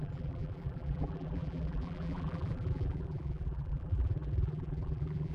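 Small motorbike engine running steadily while riding along, a continuous low rumble that starts abruptly right at the beginning.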